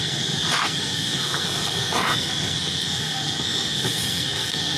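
Steady, high-pitched drone of insects, with two brief louder sounds about one and two seconds in.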